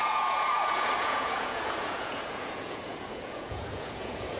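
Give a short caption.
Crowd of spectators cheering.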